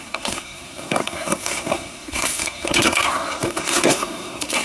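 Clear plastic packaging of pistol magazines being handled, crinkling and rustling in short bursts with scattered light clicks and taps.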